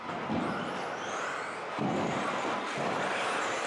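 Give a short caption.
Several electric 2WD RC buggies racing: high motor whines rise and fall as they accelerate and brake, over steady tyre and drivetrain noise, with sharp clacks now and then from landings and hits on the track.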